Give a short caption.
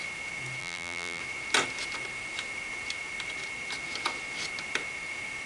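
Scattered light clicks and taps.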